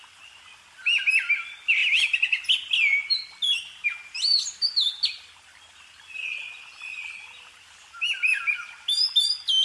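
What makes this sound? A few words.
bird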